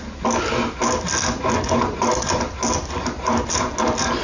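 Small spokeshave slicing wood from a guitar neck in quick repeated strokes, each a short rasping cut, a little under two a second.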